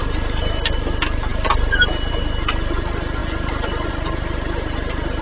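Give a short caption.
Steady low electrical hum from the nest-box webcam's microphone, with sparse, irregular sharp clicks and ticks over it.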